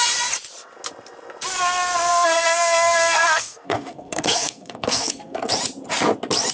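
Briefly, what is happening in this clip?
Workshop tool work: several loud runs of a power tool.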